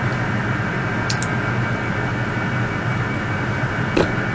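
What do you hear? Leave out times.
Steady whirr of computer and room fans.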